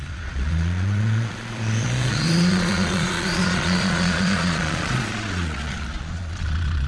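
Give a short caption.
Land Rover Discovery 2 TD5's five-cylinder turbodiesel revving hard as it drives through deep mud.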